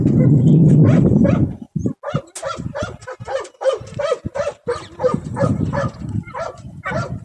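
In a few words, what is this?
dog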